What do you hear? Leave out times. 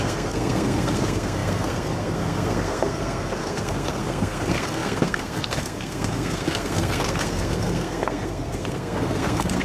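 A 4WD's engine running as it drives a rough dirt track, with scattered knocks and rattles and wind buffeting the microphone.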